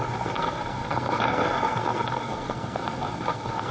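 Skis sliding over groomed snow: a steady hiss with a few sharper scrapes, the loudest about one and a half seconds in.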